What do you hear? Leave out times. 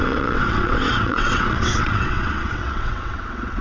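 Dirt bike engine running and ridden across bumpy ground, its pitch rising and falling with the throttle. Sharp clattering knocks come in at several points.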